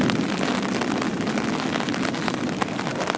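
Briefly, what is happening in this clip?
Rain falling onto standing floodwater: a steady, dense patter of drops splashing on the water's surface.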